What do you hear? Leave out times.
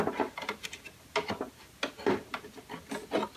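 Irregular clicks, taps and scrapes of a GeForce GT120 graphics card being worked by hand into a PCIe slot of a 2009 Mac Pro, the card knocking and rubbing against the metal case.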